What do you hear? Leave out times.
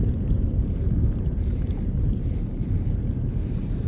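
Wind rumbling on the microphone aboard a small fishing boat, steady throughout, with scattered knocks and clicks and a few short hissing sounds.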